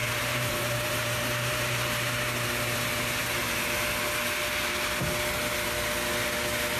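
Single-disc rotary floor buffer running steadily, its pad spreading a thin coat of hardwax oil (Rubio Monocoat) over rough reclaimed softwood boards. A constant motor hum with a steady tone over an even whir from the pad.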